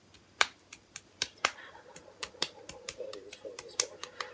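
A run of sharp, irregular clicks and taps from fidgeting hands, about four a second.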